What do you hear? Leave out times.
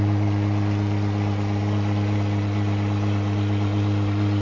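De Tomaso P72's engine starting: a small click.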